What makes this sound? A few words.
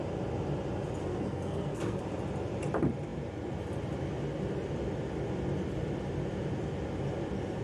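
room noise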